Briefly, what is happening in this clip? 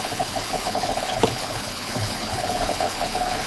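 Cat purring faintly in three breath-long stretches with short gaps between them.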